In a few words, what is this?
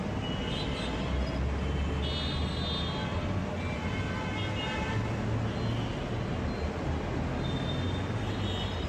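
traffic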